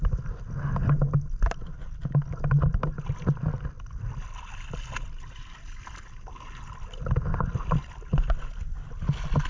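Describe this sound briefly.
Muffled sound of shallow sea water around a camera held just under the surface: a steady low rumble and sloshing, broken by scattered sharp clicks and knocks.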